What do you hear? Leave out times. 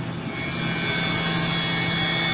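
Running machinery: a steady whine and hum made of several held tones.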